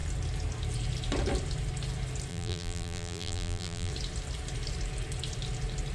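Pork slices sizzling in hot oil with mắc mật leaves in a steel wok, a steady frying hiss dotted with small crackling pops. The meat is being turned with chopsticks as it fries golden.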